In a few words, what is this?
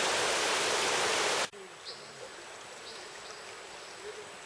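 river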